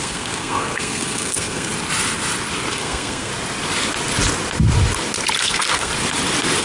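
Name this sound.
water splashing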